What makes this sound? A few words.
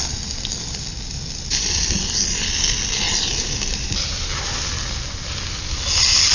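grilling meat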